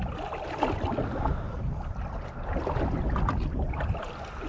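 Small waves lapping and slapping against the hull of a small metal fishing boat, with irregular little knocks over a steady low rumble.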